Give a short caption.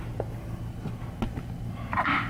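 Scattered light clicks and knocks of things being handled.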